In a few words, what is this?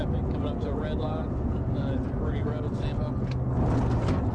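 car interior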